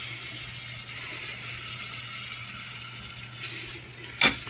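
Banana fritter batter sizzling steadily in hot cooking oil as it deep-fries. Near the end comes a sharp knock, then a few lighter knocks, from kitchen utensils.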